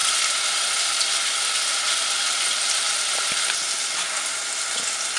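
Ground poppy seeds and mustard sizzling steadily in hot oil in a nonstick saucepan.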